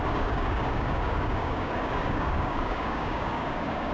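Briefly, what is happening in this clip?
Road and traffic noise of a car driving, a steady rush with a low rumble.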